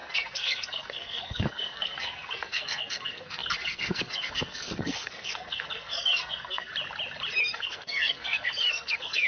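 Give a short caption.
Bird-lure recording of cucak jenggot (grey-cheeked bulbul) calls: dense, rapid chattering and chirping without a break.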